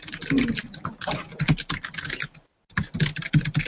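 Irregular clicking of typing on a computer keyboard, quiet and continuous, with a short break about two and a half seconds in.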